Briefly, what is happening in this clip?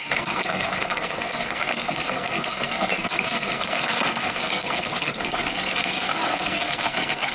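Thick chicken curry simmering in its pot with a steady low bubbling sizzle.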